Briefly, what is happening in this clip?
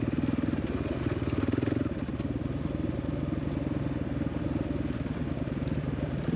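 Dirt bike engine running while riding.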